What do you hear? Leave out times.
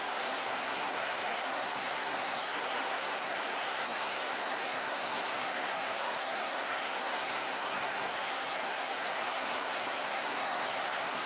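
Steady rush of water along the hull of a moving boat, an even hiss that does not change.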